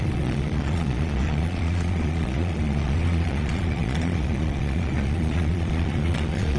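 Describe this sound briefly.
Long metro escalator running with a steady, unchanging low rumble from its moving steps and drive, with a faint high whine above it.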